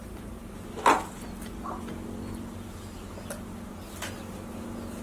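Crested porcupine gnawing and biting into food: a few short crunches, the loudest about half a second in and softer ones after, over a steady low hum.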